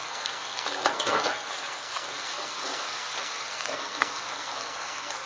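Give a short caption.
Onions and aromatics frying in hot oil in a wok: a steady sizzle.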